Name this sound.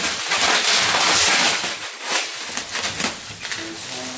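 bubble wrap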